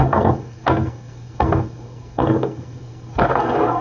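Small plastic action figures and toy accessories being knocked and banged against a tabletop: a series of about six sharp knocks, irregularly spaced, with a short hissing noise about three and a half seconds in.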